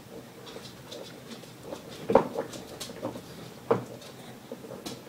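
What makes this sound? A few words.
clicks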